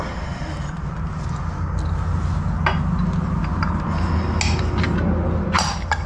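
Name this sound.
metal parts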